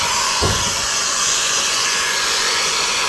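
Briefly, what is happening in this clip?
Heat gun running steadily, a continuous hot-air hiss, while tint film is heat-shrunk onto a car's curved rear windshield.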